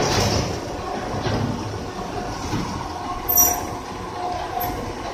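Biomass carbonization furnace machinery running: a steady mechanical rumble and rattle with a few clanks, and a brief high metallic squeal about three and a half seconds in.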